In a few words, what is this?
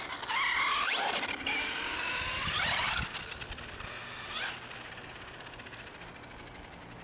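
RC car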